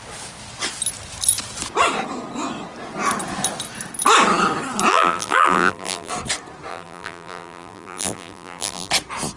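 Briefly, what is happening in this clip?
A dog making short vocal sounds in bursts.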